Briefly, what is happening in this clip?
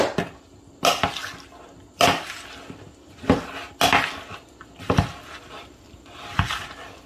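Metal spoon knocking against a mixing bowl while stirring shredded chicken salad.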